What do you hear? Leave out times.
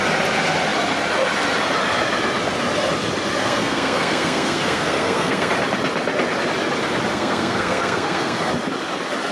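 Deutsche Bahn train passing on the line: a steady, loud rush of wheel-on-rail noise with wheels clattering over the rail joints.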